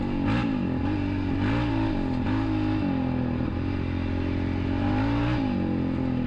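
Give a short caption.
Yamaha Raptor 700 ATV's single-cylinder engine, fitted with an HMF aftermarket exhaust, running under load on a trail, its note rising and falling again and again as the throttle is opened and closed.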